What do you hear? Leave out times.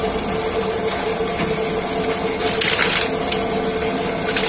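Tea boiling in a small steel pot on a gas stove, a steady hiss with bubbling.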